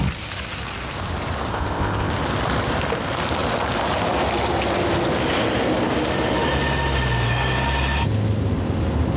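Vehicle noise: a rumble of passing traffic, with a large vehicle's low, steady hum that cuts off abruptly about three-quarters of the way through, followed by another burst of vehicle noise near the end.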